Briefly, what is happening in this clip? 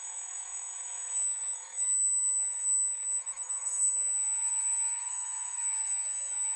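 Hydraulic pump and electric drive motors of a radio-controlled skid-steer loader model with real hydraulics, whining steadily while it drives and works its lift arms, the pitch bending up and down in places as the load on the pump changes.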